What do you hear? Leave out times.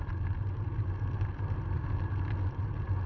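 Steady low rumble of wind and road vibration on a camera moving along with road cyclists.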